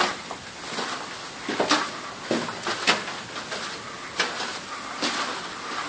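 Footsteps crunching on the rock floor of an old mine tunnel, short irregular steps about one a second.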